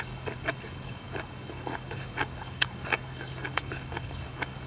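Mouth sounds of a person eating with her fingers: faint, irregular wet clicks of chewing and lip smacks.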